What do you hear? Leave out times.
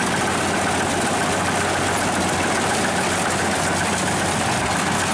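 Kubota DC-70 rice combine harvester working under load as it cuts and threshes ripe rice: its diesel engine hums steadily beneath the noise of the cutting and threshing machinery.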